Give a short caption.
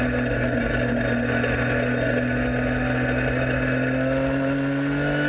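Porsche 997 GT3 Cup race car's flat-six engine at high revs under hard acceleration, heard from inside the cockpit.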